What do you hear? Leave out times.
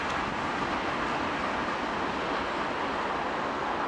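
Steady outdoor rumble and hiss at a trackside as an electric locomotive runs away into the distance.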